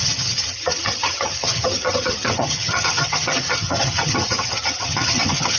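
Vegetables sizzling in a brass kadhai, with a wooden spatula scraping and tapping against the pan in quick irregular clicks; a sharp knock near the end as the brass lid is handled over the pan.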